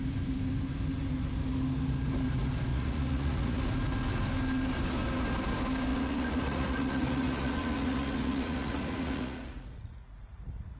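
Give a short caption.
Diesel locomotive approaching, its low engine drone growing steadily louder with a few steady tones on top.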